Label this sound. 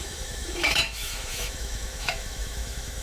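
dishwashing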